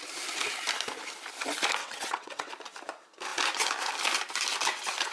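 A cardboard box lid being lifted open and the tissue-paper wrapping inside crinkling and rustling under the hands, with a brief lull about three seconds in.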